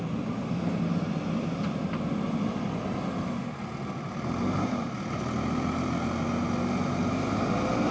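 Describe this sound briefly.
JCB backhoe loader's diesel engine running under working load, its note swelling and sagging repeatedly as the digging hydraulics are worked.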